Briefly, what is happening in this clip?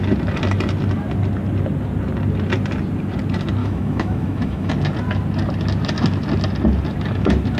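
A cat crunching dry kibble: an irregular run of small crisp crunches and clicks.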